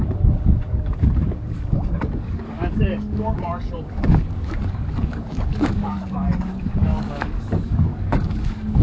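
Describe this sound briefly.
Wind buffeting the microphone on an open boat at sea, over a low steady hum from the idling boat.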